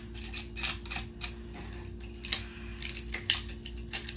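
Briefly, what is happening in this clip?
Fingers picking and scraping at jagged splintered wood and dried glue on a metal bed-rail bracket: a string of small irregular clicks and crackles.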